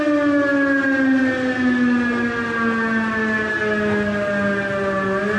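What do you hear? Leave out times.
Fire brigade warning siren sounding a public alert.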